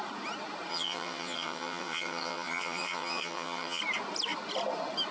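Common myna calling: a varied run of short whistles, clicks and chirps, some sliding in pitch, starting about half a second in and ending shortly before the end, over steady background noise.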